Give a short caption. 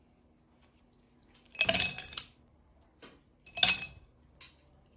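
Three ice cubes dropped one at a time into a tall drinking glass, each landing with a sharp ringing clink.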